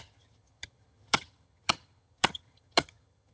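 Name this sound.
hatchet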